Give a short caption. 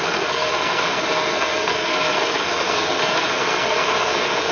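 Crawler tractor's engine running steadily with a mechanical rattle, slowly growing louder.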